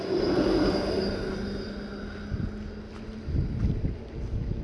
Soundscapes > Urban
Tampere tram recording
recording, Tampere, tram